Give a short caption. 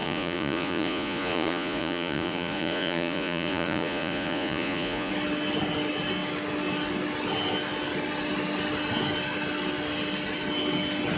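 CNC router spindle running steadily as the machine cuts a sheet panel: a steady whine over a rushing machine noise.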